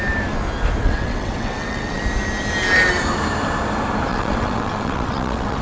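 Small electric RC airplane's motor and propeller whining in flight: a thin high tone that wavers in pitch and is loudest about three seconds in. Low wind rumble on the microphone underneath.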